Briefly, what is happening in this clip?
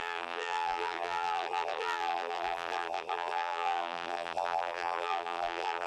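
A high-pitched human voice sounding continuously, with no clear words.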